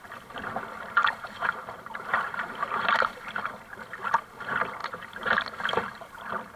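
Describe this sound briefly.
Double-bladed kayak paddle dipping and pulling through seawater, with splashing and water sloshing against the hull of a sit-on-top kayak.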